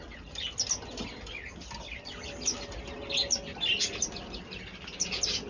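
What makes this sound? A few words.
bird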